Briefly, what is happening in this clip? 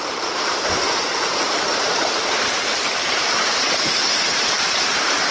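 A jungle river rushing over rocks.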